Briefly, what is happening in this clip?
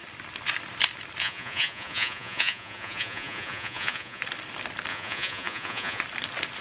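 Clams and garlic simmering in water in a frying pan on a gas burner, sizzling and bubbling steadily.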